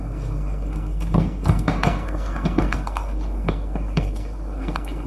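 Wooden spoon beating thick melted chocolate in a glass bowl, giving irregular light taps and scrapes against the glass. The chocolate has tightened after milk was added and is being beaten smooth.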